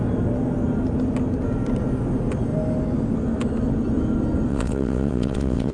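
Steady road and engine rumble of a moving car, heard from inside the cabin. It cuts off abruptly near the end.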